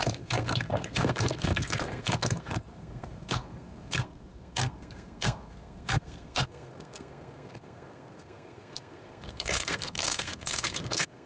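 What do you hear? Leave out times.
Slime being squeezed and pressed by hand, sending out sharp clicks and pops from trapped air.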